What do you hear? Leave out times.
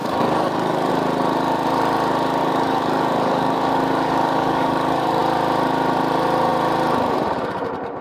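Walk-behind push mower's small gas engine being pull-started: a few short pulls.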